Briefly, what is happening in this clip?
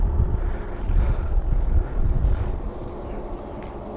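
Roadside traffic.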